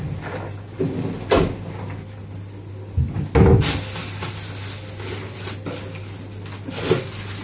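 A few short knocks and clatters with some rustling, the loudest about three seconds in, over a steady low hum.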